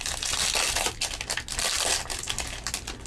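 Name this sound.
card pack wrapper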